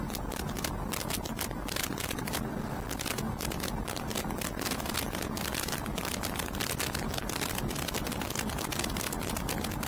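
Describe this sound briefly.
Loud, steady rush of wind buffeting the microphone in flight, crackling throughout, with a faint low hum underneath.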